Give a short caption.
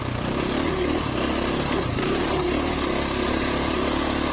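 KTM 350 EXC-F single-cylinder four-stroke dirt bike engine running at a steady pace while the bike is ridden along a dirt trail, with a steady rush of noise over it.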